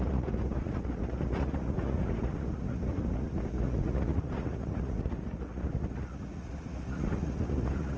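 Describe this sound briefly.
Wind buffeting the microphone of a camera on a moving VW T6 camper van: a steady, heavy low rush with the van's road noise under it.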